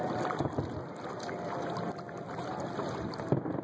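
Kayak sitting on open water: a steady wash of water noise with a few light knocks, about half a second in and again near the end.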